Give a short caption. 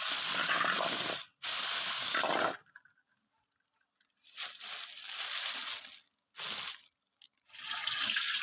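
Water running from a tap into a sink, in several short stretches broken by abrupt silences.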